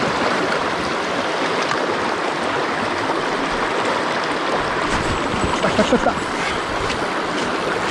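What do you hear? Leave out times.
Shallow mountain stream running over rocks, a steady rush of water that jumps abruptly louder or softer at several cuts.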